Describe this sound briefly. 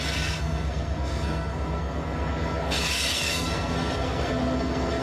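Three G class diesel-electric locomotives pulling a loaded grain train away from a loop, their engines rumbling steadily and growing louder as they draw near.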